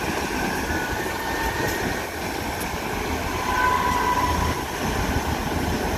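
Steady low rumble of the ro-pax ferry Stena Embla's engines and propellers as she gets under way, with the wash churning astern and faint whining tones coming and going.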